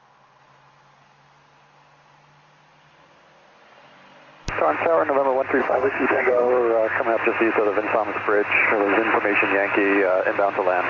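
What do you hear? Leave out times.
Aircraft radio transmission heard through the headset intercom.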